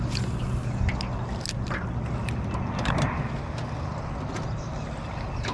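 A steady low engine hum with scattered sharp clicks and knocks.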